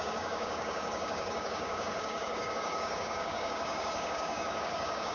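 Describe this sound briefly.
CNC lathe running, its spindle turning a steel bar while the tool post feeds a cutting tool along it: a steady machine whine over a mechanical hum.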